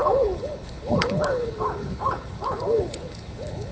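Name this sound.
animal calls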